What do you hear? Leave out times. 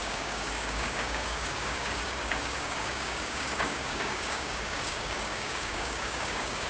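Steady rain falling, drops splashing on a water surface.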